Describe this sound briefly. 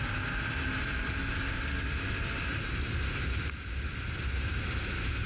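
Holden VY Commodore's 3.8-litre V6 engine pulling hard on a race track under heavy wind rumble.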